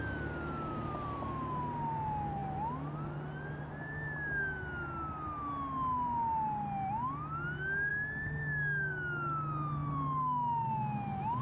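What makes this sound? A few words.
siren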